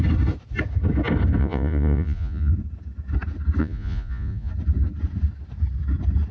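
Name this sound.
wax rubbing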